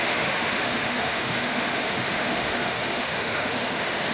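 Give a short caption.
Seafood and vegetables frying on an oiled steel disc griddle: a steady, even sizzle, wetter now that the tomatoes are giving off their juice.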